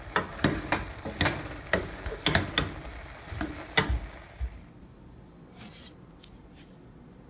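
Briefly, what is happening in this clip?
Sautéing beans, corn, onions and peppers sizzling in a stainless steel pot while tongs stir them, clicking and scraping against the pot many times.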